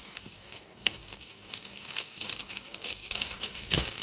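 A dog sniffing at a book held close by, with soft, intermittent rustling and crinkling.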